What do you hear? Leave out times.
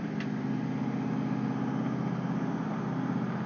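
Grand Banks 46 motor yacht's diesel engine running hard at cruising speed, about 1950 RPM: a steady, even drone.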